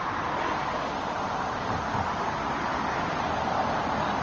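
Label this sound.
fountain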